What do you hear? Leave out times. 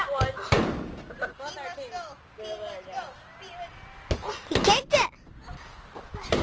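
Boys' voices shouting and talking, broken by several sharp thumps.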